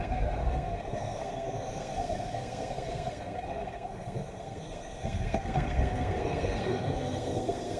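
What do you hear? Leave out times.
Underwater sound of a scuba diver breathing through a regulator, with the gurgle and rumble of exhaled bubbles, muffled through a camera's underwater housing.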